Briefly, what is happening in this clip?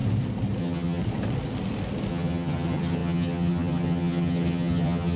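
Heavy rain falling steadily, its sound weighted toward the low end, with a few sharper drop hits now and then.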